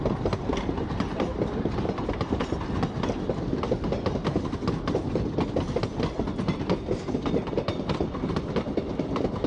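Durango & Silverton narrow-gauge passenger coaches rolling past: steel wheels clicking and clattering over rail joints over a steady rumble.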